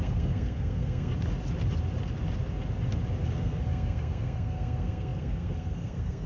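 Car driving over a dirt field, heard from inside the cabin: a steady low rumble of engine and tyres.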